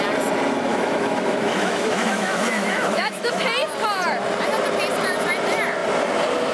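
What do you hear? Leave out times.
IndyCar race cars' Honda V8 engines running on the oval.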